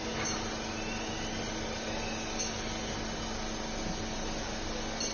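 Drilling machine running with a burnishing tool feeding into a 125 mm bore in a cast housing: a steady hum with a constant tone over a hiss, and a few faint ticks.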